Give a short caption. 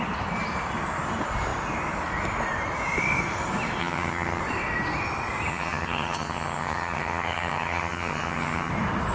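Footsteps walking over forest-floor leaf litter, a steady rustle, with small birds chirping in the background.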